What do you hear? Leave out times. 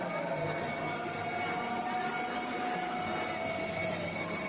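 Conch shells blown in long, wavering blasts whose pitch sags now and then, over a continuous high ringing and dense crowd noise during a lamp offering (arati).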